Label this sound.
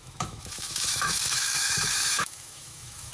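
frying pan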